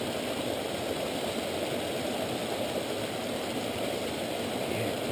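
Steady rush of a small creek tumbling over a rocky cascade close by.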